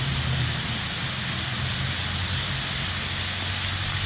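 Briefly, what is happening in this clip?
Steady rushing hiss of a waterfall spilling off a rock ledge onto the rocks below.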